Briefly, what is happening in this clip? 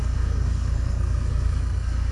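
An engine idling steadily: an even low rumble with no change in speed.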